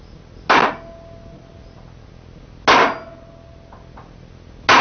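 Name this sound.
center punch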